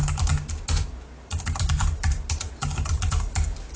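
Typing on a computer keyboard: several quick runs of key clicks with brief pauses between them.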